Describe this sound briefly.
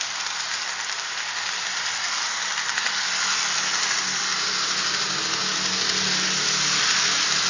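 Model train running on its track: a Liliput BR52 locomotive's small electric motor and gearing whirring steadily, with the wheels rattling over the rails and a few clicks.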